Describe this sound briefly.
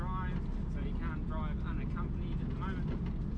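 Morris Minor's four-cylinder engine and road noise heard from inside the cabin while driving: a steady low drone under the talk.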